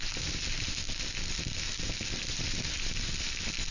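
Pyttipannu of boiled potatoes, sausages and onions sizzling in butter in a pan over a wood fire. A steady hiss runs through it, with a dense patter of fine crackles.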